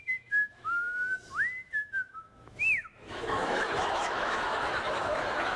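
A person whistling a short run of gliding notes that rise and fall, with a few sharp clicks, for about three seconds. Then an audience breaks into laughter and applause that carries on steadily.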